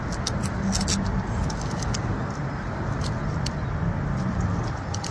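Steady low outdoor rumble, with scattered light clicks and taps throughout.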